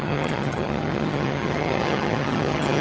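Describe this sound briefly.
A steady, engine-like drone that grows gradually louder.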